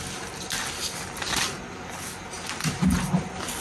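Asian water monitor mouthing and working a thawed rat in its jaws: a few faint, sharp clicks and scuffs, with a soft low thud about three seconds in.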